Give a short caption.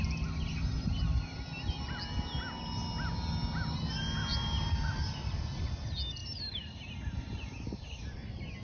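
Electric motor and propeller of a 48-inch electric-converted Pronto RC sport plane throttling up for takeoff.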